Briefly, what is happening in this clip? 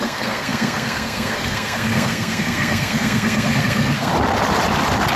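Running noise of an express passenger train, heard from inside a coach at speed: wheels on the rails and rushing air.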